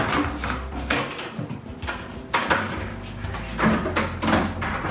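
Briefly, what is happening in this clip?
Heavy double-bowl kitchen sink, faucet still attached, being lifted out of its countertop cutout and carried: a series of knocks and clunks as it bumps the counter and cabinets.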